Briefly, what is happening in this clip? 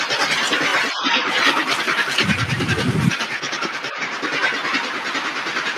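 Steam locomotive running, its exhaust and running gear making a fast, even beat.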